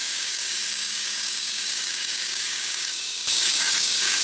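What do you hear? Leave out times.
2x72 belt grinder running with a Damascus steel knife blank pressed against the belt, a steady hissing grind as the blank's outline is profiled.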